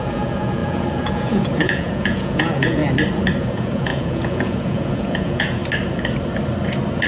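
Eating at a restaurant table: many short clicks and clinks of metal chopsticks and dishes, with chewing, over a steady background hum.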